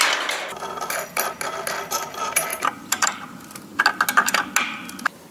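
Hand wrenches clicking and clanking on the steel hinge and gate-opener bracket bolts of a metal farm gate: a string of sharp metallic knocks, some briefly ringing.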